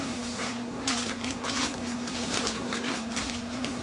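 Paper wrapping crinkling and rustling in short crackles as a parcel is unwrapped by hand, over a steady low hum.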